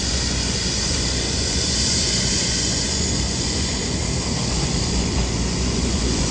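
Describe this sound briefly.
An Airbus A380's Rolls-Royce Trent 900 turbofans running at taxi power: a steady jet whine of several high tones over a hiss.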